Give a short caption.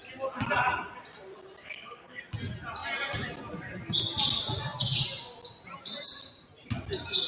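A basketball being dribbled on a hardwood gym floor, a few separate thuds that echo in the large hall.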